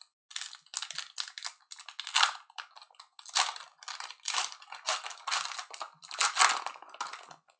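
Wrapper of a pack of baseball trading cards being torn open and peeled back by hand, crinkling in irregular bursts as the cards are pulled out of it.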